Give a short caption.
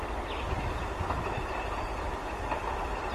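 Distant steam locomotive approaching along the line, a steady running sound with a few short, sharp clicks.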